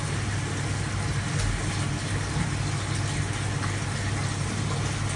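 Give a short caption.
Steady low hum of running aquarium equipment, with the even hiss and fizz of bubbling water from the tank's aeration.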